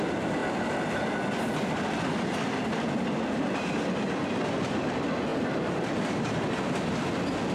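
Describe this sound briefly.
Mixed freight train cars rolling past: steel wheels on the rails running with a steady rumble and clickety-clack.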